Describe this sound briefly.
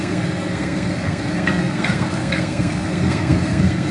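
Hitachi Zaxis 210F excavator's diesel engine running steadily under hydraulic load as the machine swings and digs, with the dump truck's engine idling alongside.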